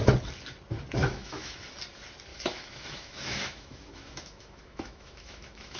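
A cardboard box and its packing being handled by hand: scattered clicks and knocks, with a brief rustle about three seconds in.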